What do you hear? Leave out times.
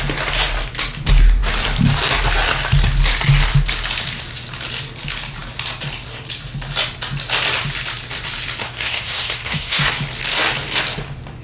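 Foil wrappers of sealed trading-card packs crinkling and rustling as stacks of packs are picked up and moved by hand; the crackling comes and goes.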